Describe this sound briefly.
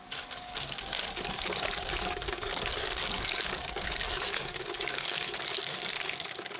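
Twin-shaft shredder's steel cutters chewing through a LEGO Technic car model: a dense, rapid crackle of plastic parts snapping and breaking over the steady whine of the shredder's drive.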